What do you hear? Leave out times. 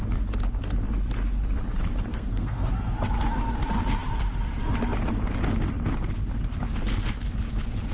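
Mountain bike riding over a dirt and leaf-covered forest trail: a steady rumble of tyres and wind on the camera, with frequent rattles and knocks from the bike over bumps and a few brief squeaks now and then.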